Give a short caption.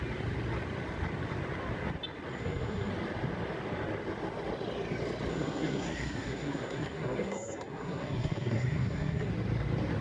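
Steady rolling noise of a bicycle being ridden along a street, with a low rumble and a few sharp clicks or knocks.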